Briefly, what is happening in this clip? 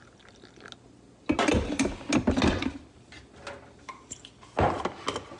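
Coffee poured from a drip coffee maker's carafe into a ceramic mug.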